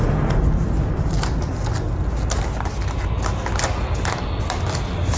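Paper rustling and crackling in quick, irregular bursts as an envelope is handled, opened and its contents slid out, over a low steady rumble.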